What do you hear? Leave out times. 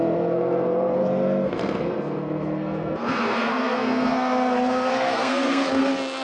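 Race-car engines at full throttle: a Subaru Impreza rally car accelerating past.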